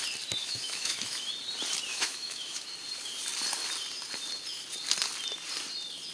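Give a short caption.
Light, irregular pattering and rustling of leaves in woodland undergrowth, with faint high chirps recurring throughout.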